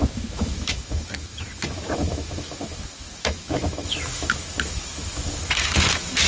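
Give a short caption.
Scattered small plastic clicks and taps as a laptop's lid and screen bezel are pressed and handled.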